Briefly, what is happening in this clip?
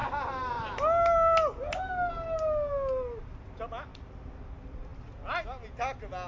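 Grass volleyball being played.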